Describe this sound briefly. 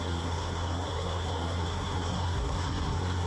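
Kubota M6040SU tractor's diesel engine running steadily under load as it drags a disc plough through wet paddy mud.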